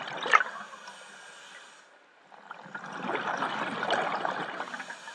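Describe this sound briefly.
Scuba diver breathing through a regulator underwater.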